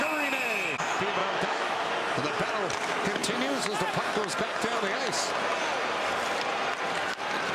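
Ice hockey arena crowd noise, with voices in the stands rising and falling, and scattered sharp clacks of sticks and puck on the ice.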